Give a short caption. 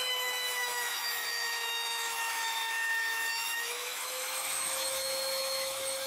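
Compact trim router running with a steady high whine as a round-over bit cuts along plywood edges, the pitch sagging slightly a few times as the bit takes load.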